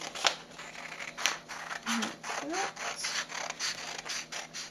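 Scissors snipping through a sheet of A4 paper: a sharp click about half a second in, then a run of quick snips, about three a second, as the blades work along the cut.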